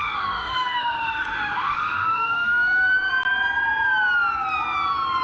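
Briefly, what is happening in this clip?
Several emergency vehicle sirens wailing at once, their slow rising and falling sweeps overlapping.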